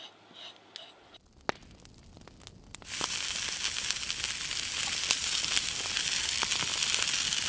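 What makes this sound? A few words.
frying eel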